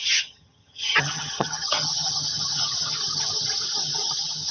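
Masala sizzling and hissing steadily in a large aluminium deg (cooking cauldron), with a low rumble underneath. A short loud rush comes a fraction of a second in, then a brief dip, before the steady sizzle settles in about a second in.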